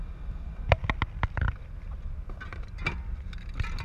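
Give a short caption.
A low steady rumble, as of wind on the microphone or distant traffic, with sharp clicks and clinks of objects being handled.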